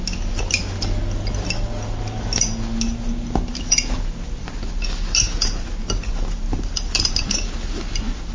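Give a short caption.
Wooden Honiton lace bobbins clicking against each other as they are handled on the lace pillow.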